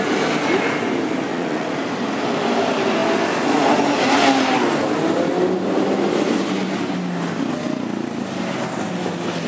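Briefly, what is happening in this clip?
A column of motorcycles, many of them cruisers, riding past one after another at parade pace. Each engine note rises as it comes near and drops as it goes by.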